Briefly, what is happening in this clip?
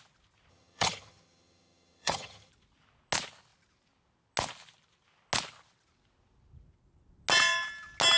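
5.56 rifle shots with M193 ammunition, heard from about 20 yards.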